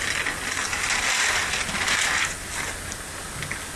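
Paper pages being turned to look up a Bible passage: rustling and crinkling for about two and a half seconds, then a couple of faint clicks.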